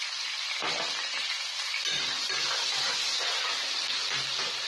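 Veal chunks and sliced onions sizzling in oil in a pot over a strong flame while they brown. A spoon stirs them, clicking and scraping against the pot several times.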